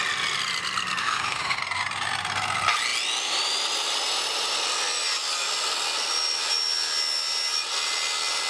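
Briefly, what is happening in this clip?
Circular saw running and cutting into an Xbox 360 console's case. The motor's whine sinks in pitch as the blade bogs down in the cut and climbs back as it frees up, a few times over.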